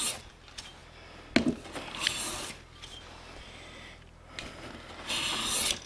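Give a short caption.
Metal bench hand plane shaving a thin wooden veneer in short partial passes: about four brief hissing strokes, three of them starting with a sharp knock as the plane lands on the board. The passes are thinning the thicker side of the veneer down to an even thickness.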